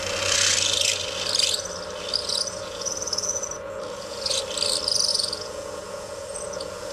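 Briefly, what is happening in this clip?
A small rotary tool runs with a steady hum while its bit grinds into acrylic with high, wavering squeals and scrapes.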